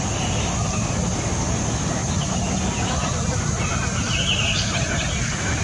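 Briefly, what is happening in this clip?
Garden ambience of assorted small birds chirping and calling over a steady high hiss.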